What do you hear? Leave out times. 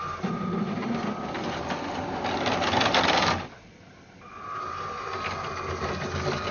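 Lego Powered Up train motors whirring as the trains run along the track, with a steady high whine.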